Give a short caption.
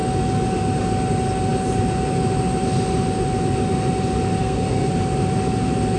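Airliner's jet engines running at low power as the plane begins to taxi, heard inside the cabin as a steady low rumble with a steady whine.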